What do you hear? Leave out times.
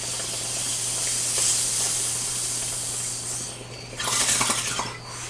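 Glass water bong being hit.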